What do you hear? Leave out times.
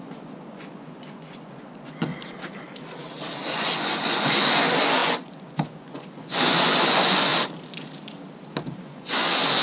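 Garden hose spray nozzle squeezed in three bursts, water spraying onto a salmon fillet and a plastic fillet table.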